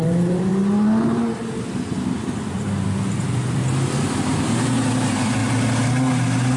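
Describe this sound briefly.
Lamborghini Murciélago V12 engine revving and pulling away, its pitch climbing and falling again and again with the throttle.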